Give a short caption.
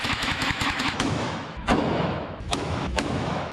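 Gunfire.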